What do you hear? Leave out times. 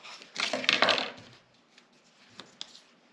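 Scissors cutting and handling stiff cardstock.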